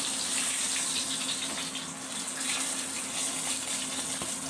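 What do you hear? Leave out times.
Fried katla fish pieces sizzling in hot oil in a kadai as they are lifted out with a wooden spatula.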